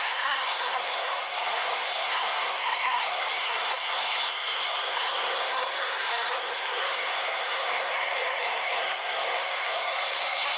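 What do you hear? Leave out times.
Makita UC012G 40V cordless chainsaw running at full speed under load, its chain cutting through a 25 cm log.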